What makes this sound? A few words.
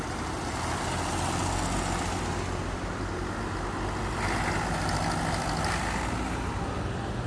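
tractor engine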